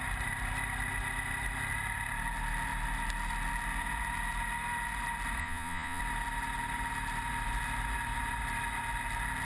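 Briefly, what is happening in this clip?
Motorcycle engine of a sidecar outfit running under load on an uphill snowy road, its pitch rising and falling with the throttle, with a steady high whine alongside.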